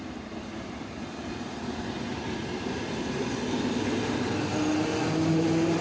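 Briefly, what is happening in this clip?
ER9E electric multiple unit running past at speed, its wheels rumbling on the rails with a whine that slowly rises in pitch.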